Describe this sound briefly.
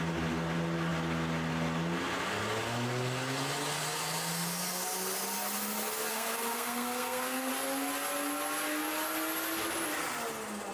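Turbocharged, straight-piped Toyota 1G-FE inline-six in a Lexus IS200 running on a chassis dyno.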